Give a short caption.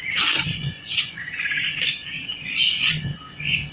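Small birds chirping in short, repeated twittering calls, over a faint steady high tone. A few sharp clicks cut in.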